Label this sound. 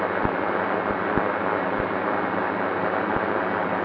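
drone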